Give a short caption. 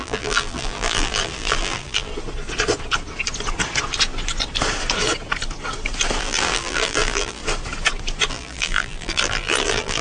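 Rambutans being torn open and eaten by hand: the rinds cracking and tearing, with chewing and the rustle of leafy stems, as a close run of small irregular clicks and cracks.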